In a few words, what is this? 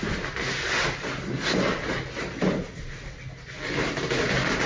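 tent rain fly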